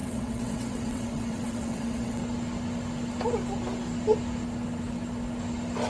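Steady low electrical hum, with one short sharp crackle about six seconds in, the loudest moment, as a plastic bag of shredded cheese is handled. There are a couple of faint murmurs in the middle.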